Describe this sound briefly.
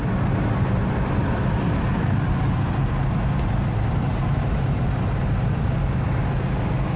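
Volkswagen Type 2 Westfalia camper bus driving at highway speed, heard from inside the cab: a steady engine drone with road and wind noise.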